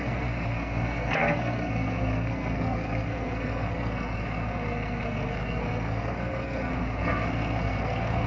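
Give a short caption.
Caterpillar hydraulic excavator's diesel engine running steadily as it digs soil and loads a dump truck, with a few sharp knocks.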